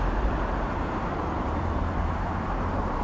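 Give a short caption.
City road traffic.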